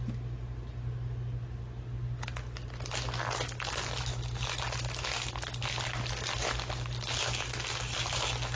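Crinkly plastic wrapper of a packaged pão de mel honey cake crinkling and rustling as it is handled and opened. The crinkling starts about two and a half seconds in and continues densely, after a single click near the start.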